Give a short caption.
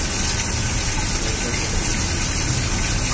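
Umbrella-jet fountain nozzles running, thin bell-shaped sheets of water falling back into the pool with a steady, even splashing rush.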